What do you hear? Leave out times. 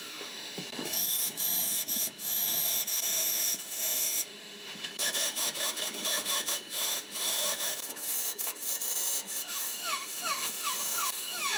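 Wood lathe turning, a cutting tool scraping the spinning wood with a continuous high hiss and squealing pitch sweeps.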